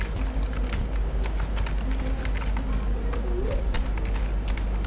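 Computer keyboard being typed on: a run of quick, irregular key clicks as text is entered, over a steady low hum.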